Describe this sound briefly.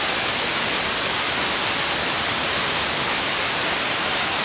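Steady, even hiss with no bird calls or other distinct sounds.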